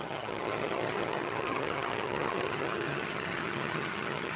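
A model train rolling past: diesel locomotives and a line of open coal cars running on the track, a steady rolling clatter of wheels and motor that grows a little louder as the cars pass close.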